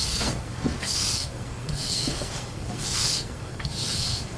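Straight razor stroked lightly across a paddle strop treated with 0.5 micron diamond spray: faint, soft hissing swishes, about one stroke a second, each lasting under half a second.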